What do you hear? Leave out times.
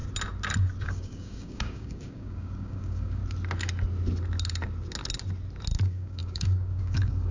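Irregular sharp metallic clicks and clinks of a ratchet and oil filter wrench being fitted and worked against a motorcycle's oil filter.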